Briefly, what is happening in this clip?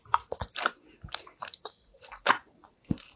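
Close-miked chewing of a gummy candy.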